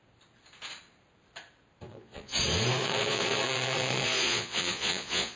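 DeWalt drill driving a Tapcon concrete screw with a washer. After a few light clicks, the motor starts nearly two and a half seconds in, rising in pitch as it spins up and running steadily for about two seconds, then three short bursts on the trigger before it stops.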